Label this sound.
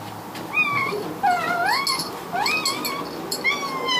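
cat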